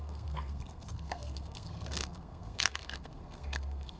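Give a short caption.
Dog chewing a raw poultry neck held to its mouth: wet bites and crunches of bone and gristle.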